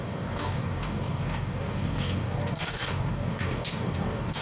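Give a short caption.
Locking pliers and C-clamps being released from a steel-plate babbitt mould fixture and dropped on a steel bench: irregular sharp metallic snaps, clinks and clanks in clusters, over a steady low shop hum.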